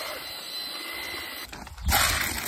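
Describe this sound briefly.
Handheld electric paddle mixer running steadily, its whirring motor whine churning cement mix in a plastic bucket.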